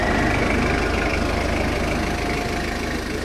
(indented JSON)
{
  "title": "Kapodistriou, Corfu, Greece - Kofineta Square - Πλατεία Κοφινέτας",
  "date": "2019-04-01 10:05:00",
  "description": "People are chatting. Cars passing through the square with supplies for the stores of the old town. The square is situated next to Agoniston Politechniou street.",
  "latitude": "39.62",
  "longitude": "19.92",
  "altitude": "15",
  "timezone": "Europe/Athens"
}